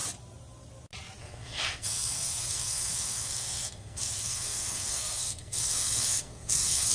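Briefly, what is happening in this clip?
An airbrush spraying Cerakote coating onto small metal hardware.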